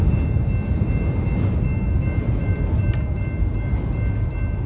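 Freight train rolling past with a steady low rumble from its wheels and cars, and several steady high-pitched tones held over it.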